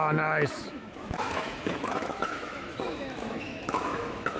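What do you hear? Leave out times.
Pickleball paddles hitting the hard plastic ball and the ball bouncing on the court, short sharp pops scattered through the rallies, over steady chatter and calls from players in a large indoor court hall.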